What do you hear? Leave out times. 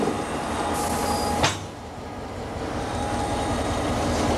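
Soo Line diesel-electric locomotive's engine running.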